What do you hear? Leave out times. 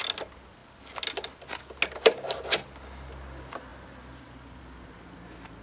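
Ratchet wrench clicking in short irregular runs as a mounting bolt is tightened.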